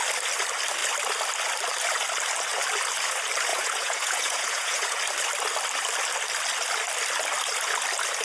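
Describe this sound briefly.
Steady, continuous rain: a dense, even hiss of falling drops that neither builds nor fades.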